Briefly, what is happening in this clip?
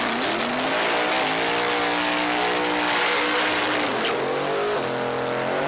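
Drag-race car engine running rough and crackly at idle.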